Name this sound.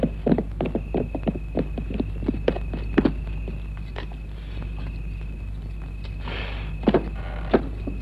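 horse hooves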